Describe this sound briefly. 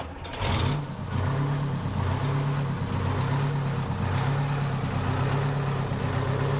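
GM 8-71 two-stroke V8 diesel in a 1958 Greyhound PD4104 bus idling steadily, heard up close at the open rear engine compartment.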